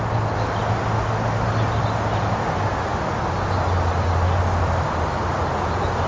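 Outdoor background ambience: a steady low hum under an even hiss, with nothing standing out.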